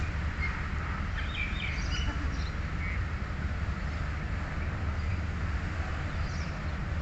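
Outdoor ambience: faint, scattered bird chirps over a steady low rumble.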